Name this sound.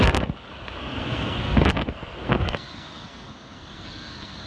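wind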